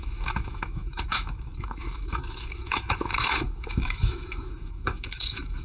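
Hot Wheels blister pack being torn open by hand: the clear plastic blister crinkles and cracks in short bursts as it is pulled off the card, with a sharp crack about one and a half seconds in.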